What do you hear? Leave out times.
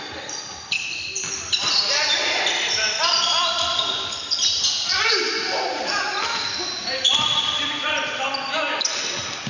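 Live basketball game sound in a gym: a basketball bouncing on the hardwood floor amid players' shouts, echoing in the large hall.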